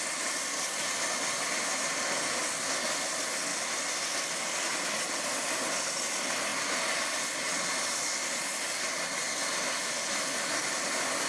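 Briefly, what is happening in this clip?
Eurocopter EC135 twin-turbine helicopter running on the ground with its main rotor turning, a steady turbine whine and rotor noise that does not change.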